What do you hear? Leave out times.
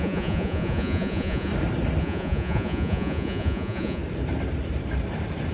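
Sri Lanka Railways Class M4 (MLW MX620) diesel-electric locomotive arriving slowly at a platform. Its diesel engine rumbles, growing louder as it passes.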